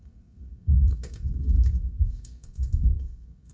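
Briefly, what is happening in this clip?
Typing and clicking on a laptop keyboard and trackpad, scattered light clicks.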